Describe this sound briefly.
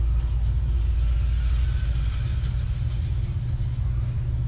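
HO-scale model trains and slot cars running on a layout: a loud, steady low rumble.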